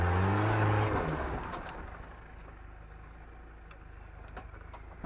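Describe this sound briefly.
Off-road vehicle's engine revving in bursts while crawling up a rocky obstacle.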